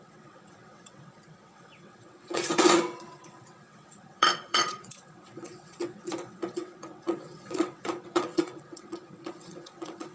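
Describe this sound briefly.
Hand mixing palm fruit pulp and semolina in a stainless steel bowl: the bowl knocks and rings with a few sharp clanks.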